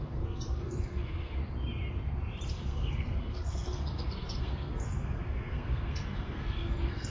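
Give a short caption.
Many small songbirds chirping and calling over a steady low rumble of outdoor background noise.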